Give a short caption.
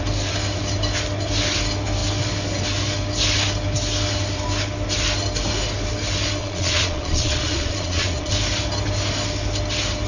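Fingers rubbing and mixing granulated sugar, ghee and coconut in a glass bowl: soft, irregular scraping and rustling against the glass. A steady low hum runs underneath.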